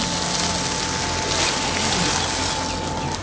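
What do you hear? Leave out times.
A few clanks of an aluminium cooking pot being handled and wiped with a cloth.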